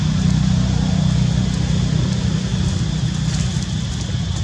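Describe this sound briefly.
Outdoor forest ambience: a steady high-pitched insect drone over a low rumble, with a few soft crackles of dry leaves as macaques move across the leaf litter.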